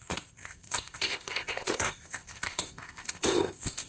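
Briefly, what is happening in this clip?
Thin dry soap plates snapped and crumbled between the fingers: a dense, irregular run of crisp cracks and crunches.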